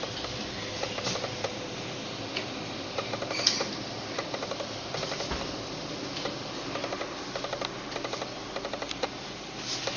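Light clicking and rattling from a computer desk's keyboard tray as a small child grips and handles it, with a sharper knock about three and a half seconds in. A brief high squeal comes right at the start.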